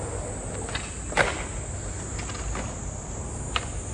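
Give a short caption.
Skateboards knocking and clacking on concrete during a skate session: a string of sharp knocks.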